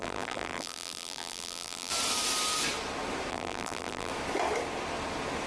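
A steady hiss for about two seconds, then a few light clicks and a sharper knock as a plastic engine oil filler cap is twisted off and handled.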